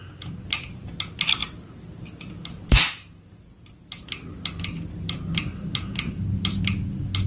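Irregular sharp clicks and snaps as the contact-breaker points of a 1969 Honda CT90 are flicked open with a screwdriver, firing the test spark plug: ignition power is now reaching the points. One click about two and a half seconds in is much louder than the rest, and the clicks come faster over the last three seconds.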